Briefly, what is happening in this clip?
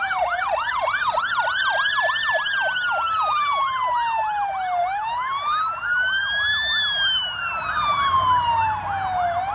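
Several emergency-vehicle sirens from passing Red Cross ambulances and escort vehicles sounding together.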